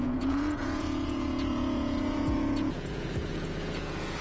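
Car engine held at steady high revs, then backing off about three seconds in to a lower rumble.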